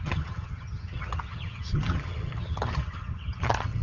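Footsteps crunching on gravel, a handful of steps at a walking pace.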